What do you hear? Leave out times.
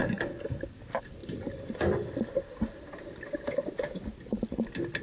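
Muffled underwater sound picked up by a camera in its housing: a low rushing of water with irregular knocks and clicks.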